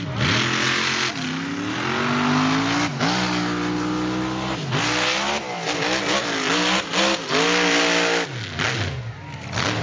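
King Sling mega mud truck's engine revving loudly, its pitch climbing and dropping again and again as the throttle is worked and let off, wavering quickly near the end before falling away.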